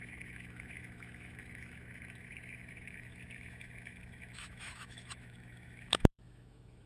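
Small pump-fed paludarium stream trickling steadily, with a few light clicks. A loud double click comes about six seconds in, and then the sound cuts off abruptly to near silence.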